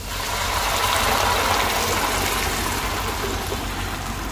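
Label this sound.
frying sauce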